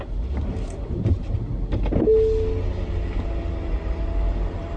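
Car's power window motor running as the driver's window is lowered, a steady whine that starts about two seconds in and lasts about three seconds, over a low rumble inside the car.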